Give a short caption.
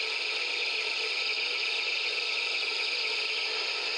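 Shortwave reception of the CHU Canada time signal on 14670 kHz through an HP 8920A service monitor's speaker.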